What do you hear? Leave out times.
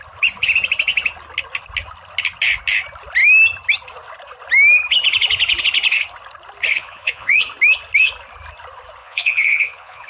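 White-rumped shama (murai batu) singing rapid 'tembakan' phrases: quick series of short, sharp whistled notes and rising sweeps, broken by brief pauses, over a steady background hiss.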